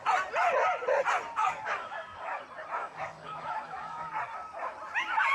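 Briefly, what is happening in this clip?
A pack of boar-hunting dogs yelping and baying, giving tongue on the chase.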